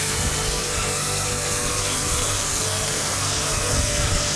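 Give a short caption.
StarQ W3 electric pressure washer running with its foam cannon spraying: a steady hiss of spray over the motor's steady hum.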